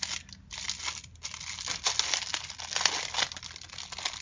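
Clear plastic wrap crinkling in quick, irregular crackles as hands pull it off an acrylic tray, with two brief pauses in the first second and a half.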